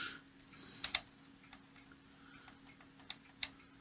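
Sharp mechanical clicks of a Voltcraft 2040 analogue oscilloscope's front-panel switches and knobs being set: a close pair about a second in and two more around three and a half seconds, over a faint steady hum.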